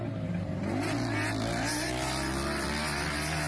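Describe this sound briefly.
Several racing ride-on lawn mower engines running and revving on a dirt track, their pitches rising and falling as they accelerate and ease off.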